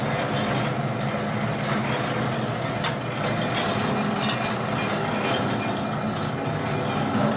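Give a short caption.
Motorised sheet rolling machine running steadily, its rollers turning a metal sheet into a cylinder.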